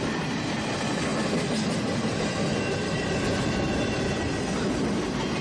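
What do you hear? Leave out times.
TGV Sud-Est high-speed train running on the rails: a steady rumble and rush of noise with faint high whining tones, and no horn sounding.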